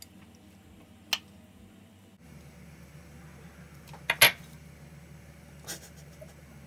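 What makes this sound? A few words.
nuts on tray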